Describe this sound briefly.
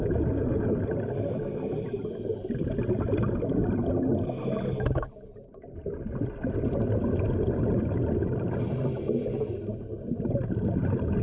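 Scuba diver breathing through a regulator, heard underwater: long bubbling rumbles of exhaled air.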